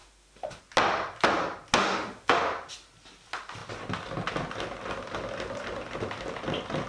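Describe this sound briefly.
Clusters of sharp knocks and taps as a plastic pouring jug of thick cold process soap batter is rapped against a wooden loaf mould to get the batter out; the batter is thickening too fast.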